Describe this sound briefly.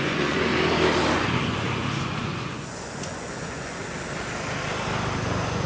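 Motor vehicle engines passing by, their hum swelling and fading several times.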